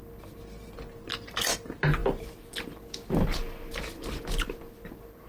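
Scattered sharp clicks and light knocks, the loudest about one and a half seconds in, from a beer can and glasses being handled on a table before the pour, over a faint steady hum.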